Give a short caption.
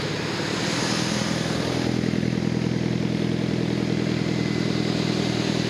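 Cars rolling slowly past at close range.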